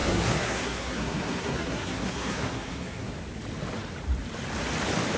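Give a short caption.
Ocean surf.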